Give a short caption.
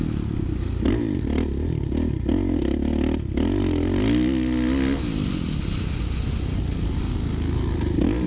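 Kawasaki KX450F single-cylinder four-stroke motocross engine revving up and dropping back again and again as it is ridden hard through the gears, heard from the rider's helmet. A few sharp knocks stand out over the engine.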